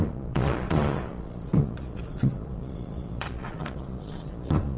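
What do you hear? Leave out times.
Claw hammer driving nails into a plywood board with sharp, separate blows.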